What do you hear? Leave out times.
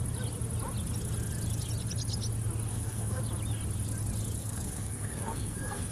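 Crickets or grasshoppers stridulating in a field.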